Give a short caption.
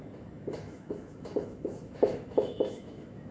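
Marker writing on a whiteboard: short, irregular taps and strokes as digits are written.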